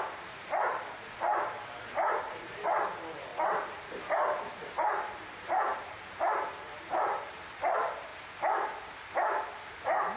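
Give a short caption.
Rottweiler barking steadily at the helper in the blind, the 'hold and bark' of a Schutzhund protection routine.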